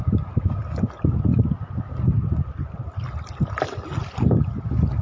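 Shallow seawater sloshing and lapping close to the microphone, with irregular low buffeting and a faint steady whine; a brief click about three and a half seconds in.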